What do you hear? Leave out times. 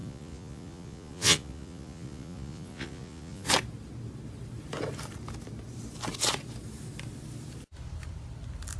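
Hands pressing and squishing thick slime, with scattered sharp pops and clicks. Later, a bar of soap being sliced with a blade: crisp crunching and scraping cuts over a faint steady hum.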